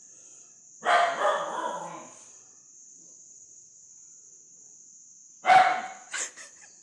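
A kitten crying for food with rough, harsh cries: one about a second in, and another about five and a half seconds in with a short cry right after it. Crickets chirp steadily throughout.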